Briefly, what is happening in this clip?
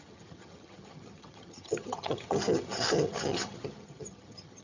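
French bulldog taking pasta noodles off a fork and chewing them.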